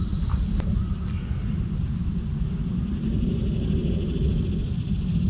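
Steady high-pitched insect chorus of crickets, over a low uneven rumble of wind on the microphone.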